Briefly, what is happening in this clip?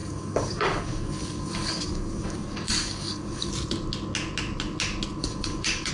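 Hand spice grinders being twisted, in two runs of rapid clicking, with a few sharp single knocks of dishes and containers.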